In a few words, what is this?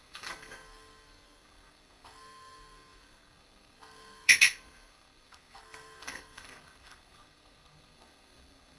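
clicker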